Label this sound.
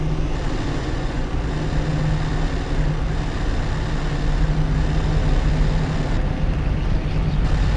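noise drone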